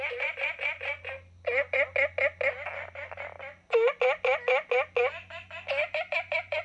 綠屋民宿, 桃米里 Taiwan - Frogs chirping
Frogs chirping, Ecological pool
Zoom H2n MS+XY
Puli Township, Nantou County, Taiwan, 11 June 2015